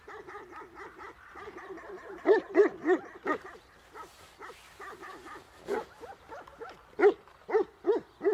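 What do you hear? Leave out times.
Tibetan mastiffs barking in repeated, overlapping bouts.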